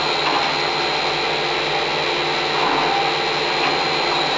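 Steady mechanical whirring of a CNC-converted Acra 9x42 milling machine running, with a constant high whine over it.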